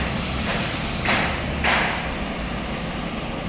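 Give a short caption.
Repair-shop background noise.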